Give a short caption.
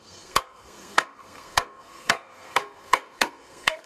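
A wooden club beating the back of a machete blade that is wedged into a green bamboo pole to split it lengthwise.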